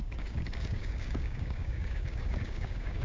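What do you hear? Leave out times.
Wind buffeting the microphone with a steady low rumble, typical of a camera riding along on a mountain bike over a trail.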